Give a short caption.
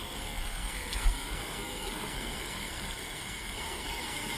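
Steady wash of surf breaking and running up the beach, with wind on the microphone.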